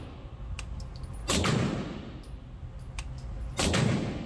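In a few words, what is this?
gunshot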